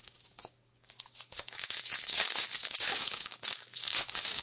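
Hockey card pack wrapper crinkling as it is handled and opened: a few light clicks at first, then dense crackling from about one and a half seconds in, loudest near the end.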